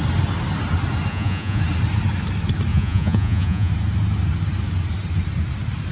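A steady low rumble under a constant high hiss, with a couple of faint clicks about halfway through.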